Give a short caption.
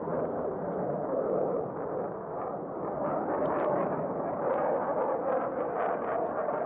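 Jet airliner's turbofan engines during a landing on a snowy runway, a steady roar with crackle.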